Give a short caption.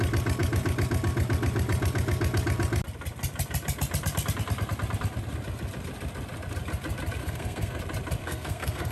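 Single-cylinder diesel engines of two-wheel walking tractors chugging with a fast, even beat as they drive through shallow water.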